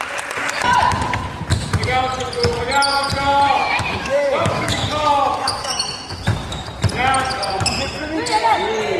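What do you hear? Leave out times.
Basketball game in progress: a ball bouncing repeatedly on the hardwood court, with players shouting short calls to one another throughout.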